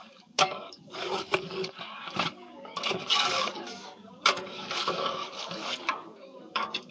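Long metal spatula stirring mutton bones and vegetables in a large metal cooking pot: repeated scrapes about once a second, with sharp knocks of metal on the pot.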